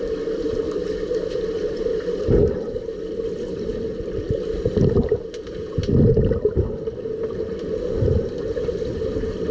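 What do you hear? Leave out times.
Muffled underwater swimming-pool ambience, heard through a submerged camera: a steady hum with scattered knocks.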